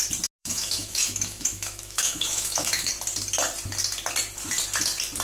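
Chicken kofta balls deep-frying on a low flame in oil in an iron kadai: dense, steady sizzling and crackling with many sharp pops. The sound cuts out for a moment about half a second in.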